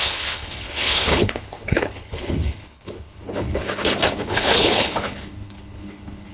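Paper inner sleeve rustling as a vinyl LP is slid out of it, in a few short rustles with some light clicks from the record and sleeve being handled.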